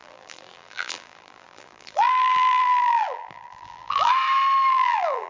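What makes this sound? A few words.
basketball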